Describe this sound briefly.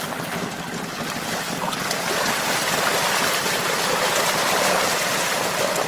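ATV engine running under load while the quad ploughs through water, with a continuous wash of splashing.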